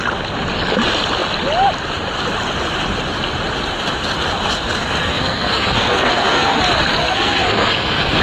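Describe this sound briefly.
Ocean water sloshing and lapping around a surfboard, with wind buffeting the helmet-mounted action camera's microphone.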